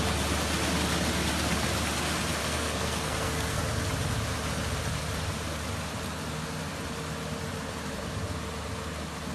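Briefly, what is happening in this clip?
Tractor engine running steadily as it drags a rear tillage implement through a flooded rice paddy.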